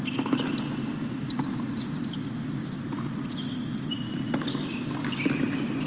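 Tennis rally on a hard court: sharp racket strikes on the ball a second or two apart and short squeaks of tennis shoes on the court, over the steady hum of the arena.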